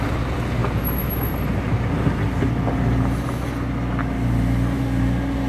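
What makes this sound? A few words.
excavator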